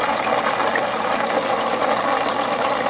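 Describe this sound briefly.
Aquarium equipment running: a steady dense crackling rattle with a hiss, unchanging throughout.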